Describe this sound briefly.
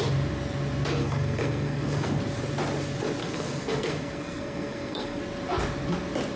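Irregular light clicks and knocks of kitchen containers being handled at an open refrigerator, over a steady low hum.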